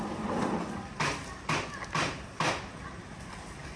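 Sliced green chili peppers scattered from a plastic bowl onto raw marinated meat in a large metal pot, a soft clatter in the first second, then four sharp knocks about half a second apart.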